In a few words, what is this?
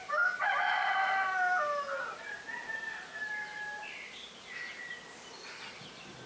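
rooster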